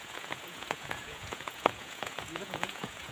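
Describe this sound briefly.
Rain: scattered drops tapping sharply and irregularly close by, over a steady hiss.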